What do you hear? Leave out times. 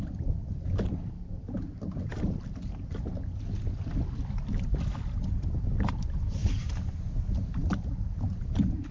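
Wind rumbling on the microphone, with small waves lapping against a fishing boat's hull and many short, sharp ticks and slaps scattered through.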